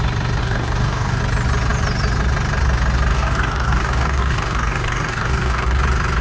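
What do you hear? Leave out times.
A diesel engine idling steadily with a low, even rumble, most likely the converted LDV minibus's own engine.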